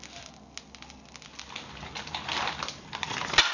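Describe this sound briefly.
Kitchen food-prep sounds.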